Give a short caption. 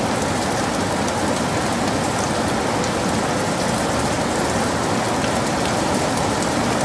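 Shallow stream flowing over gravel and stones: a steady babbling rush of water, full of small splashes and trickles.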